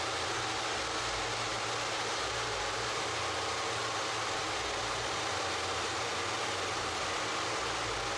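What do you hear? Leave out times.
Large rolling-road cooling fan blowing air at the car in a steady, even drone, with no revving.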